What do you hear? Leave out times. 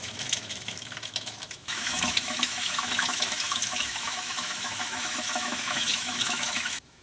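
Food sizzling quietly in a pan.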